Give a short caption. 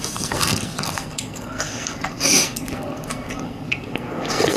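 Close-miked eating of pork-and-rice soup (dwaeji-gukbap): wet chewing with small clicks, and several louder slurps of broth from a wooden spoon.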